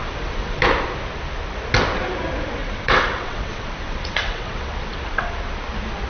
grube louise, cutting wood in the forest